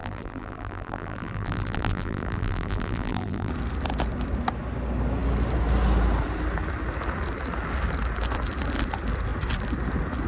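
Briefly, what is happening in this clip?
Continuous rumble and rattling of a vehicle in motion, with frequent small clicks and clatter.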